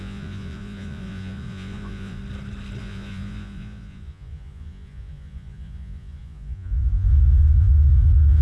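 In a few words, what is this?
outboard motor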